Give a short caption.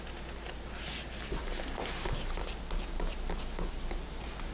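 Stylus tip tapping and rubbing on an iPad's glass screen while erasing.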